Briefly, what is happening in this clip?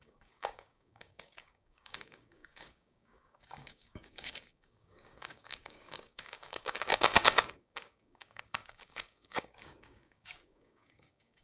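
Small paper condiment sachets for ketchup and chilli flakes being crinkled, torn open and shaken, heard as scattered rustles and crackles.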